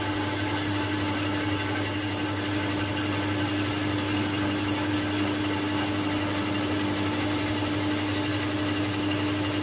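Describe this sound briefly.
Old bandsaw running loud and steady, its motor humming, while a length of timber is fed through the blade.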